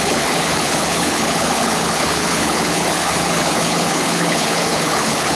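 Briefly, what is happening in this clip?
PDQ ProTouch Tandem automatic car wash running over a car: a loud, steady hiss of water spray and spinning cloth brushes over a low motor hum.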